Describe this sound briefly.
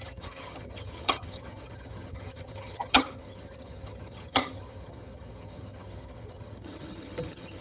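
Hand-mixing sliced onion and flour in a stainless steel bowl.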